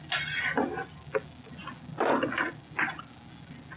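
Loose plastic LEGO bricks clicking and tapping as they are handled on a tabletop: about six sharp, scattered clicks, the loudest a little past halfway.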